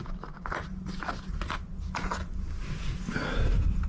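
Steel shotgun choke tubes clicking against each other and the hard plastic case as one is lifted out: about four light, sharp clicks roughly half a second apart, then a soft handling rustle near the end.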